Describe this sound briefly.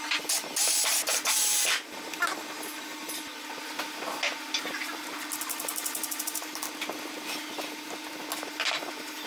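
Wooden jig parts being handled and assembled: plywood pieces knocking and tapping together and a nut worked along a threaded rod, with many separate clicks.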